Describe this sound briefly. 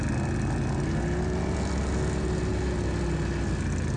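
ATV engine running close to the microphone under load while riding, its pitch rising and falling several times as the throttle opens and closes.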